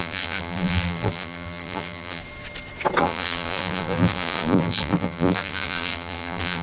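Scattered knocks, clicks and rustling of a person moving about a workshop and handling things, with a sharp click about four and a half seconds in.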